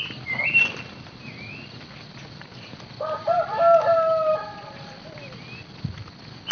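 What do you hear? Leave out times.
Songbirds singing short, repeated whistled phrases in bursts.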